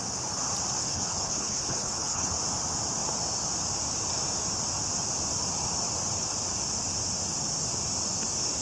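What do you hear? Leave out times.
Chorus of insects singing, a steady high-pitched hiss that doesn't change, over a faint low background hum.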